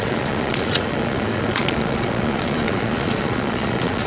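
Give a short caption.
A few light clicks and knocks of a plastic coolant flange being worked loose from a VW 2.0 engine block by hand.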